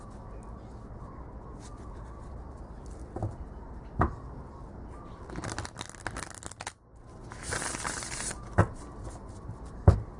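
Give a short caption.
Spirit Keeper's Tarot cards being riffle-shuffled by hand.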